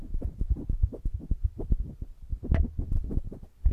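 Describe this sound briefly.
Close-up ASMR hand sounds: fingertips rubbing and fluttering right at a stereo microphone, giving a quick, irregular run of soft low thumps and crackles with a few sharper clicks.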